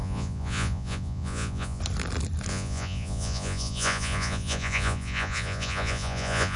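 Hot water poured from a small camp-stove pot into a paper filter cone in a mug: a faint trickle with many small crackles of wet paper.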